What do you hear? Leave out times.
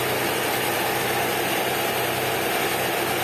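Boat engine running at a steady speed: an unchanging drone with no rise or fall in pitch.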